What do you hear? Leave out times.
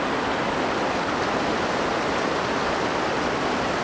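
Water falling and rushing over rocks, a steady full hiss.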